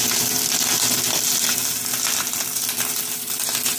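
Sliced bell peppers and red onion sizzling in olive oil in a frying pan: a steady hiss full of small, quick crackles, over a faint steady hum.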